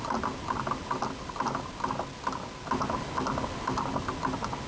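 A small homemade Stirling engine running, its crank, displacer rod and linkages clicking and knocking rhythmically about three to four times a second. It keeps turning on the heat left after its alcohol flame went out.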